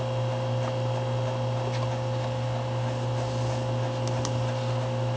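Steady low electrical hum, mains hum running under the recording, with a few faint ticks about two seconds in and again just past four seconds.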